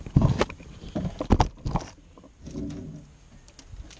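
Knocks and thumps of a person moving about in a small boat: a quick cluster of sharp knocks in the first two seconds and a single one near the end.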